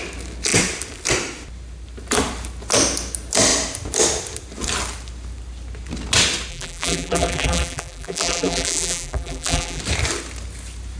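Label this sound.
slime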